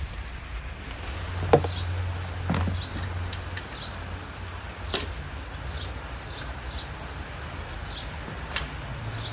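Scattered faint knocks and clicks of split firewood logs being pulled from a stacked woodpile, with one sharper knock near the end, over a low steady rumble.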